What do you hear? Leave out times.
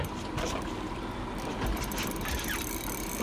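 A spinning reel cranked as a hooked mahi-mahi is brought to the boat's side and splashes, with scattered clicks and splashes over the low hum of idling outboard engines.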